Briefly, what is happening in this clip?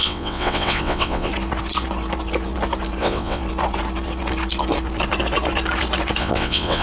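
Close-miked eating sounds: a person slurping and chewing noodles and food from a bowl, with frequent sharp mouth clicks and smacks. A faint steady hum runs underneath.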